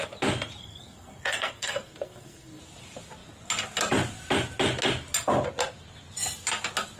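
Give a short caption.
Steel saw chain of a Stihl 070 chainsaw clicking and clinking against its guide bar as it is handled and pulled around by hand, in short irregular bursts.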